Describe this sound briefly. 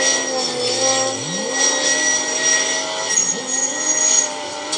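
Heavy diesel machinery working: wheel loader engines revving up and down under load as they push sand, together with the grab crane's engine, the pitch rising and falling several times.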